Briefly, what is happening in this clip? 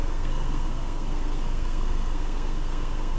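2010 Subaru Forester's flat-four engine idling steadily in the background, heard as a low, even hum with faint noise above it.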